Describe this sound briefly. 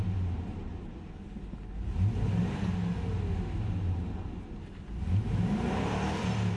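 Chevrolet Silverado 3500's 5.7-litre V8 revved several times.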